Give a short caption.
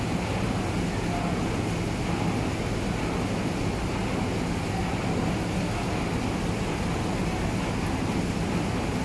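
Gravity-separation jig and surrounding ore-processing machinery running, a loud, steady mechanical din with a constant low hum, with slurry water churning in the pulsing jig bed.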